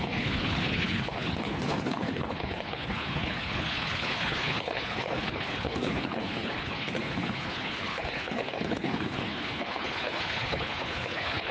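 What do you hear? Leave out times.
Aerial fireworks shells bursting one after another in a professional display.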